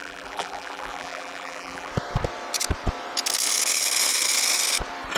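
Flux-core wire-feed welding arc from a Forney Easy Weld 140 FC-i crackling in short runs. One run stops just after the start, a brief one comes about two and a half seconds in, and a longer one of about a second and a half follows. A few sharp clicks fall between the runs.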